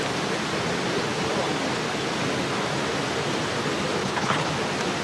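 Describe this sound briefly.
Steady rushing background noise.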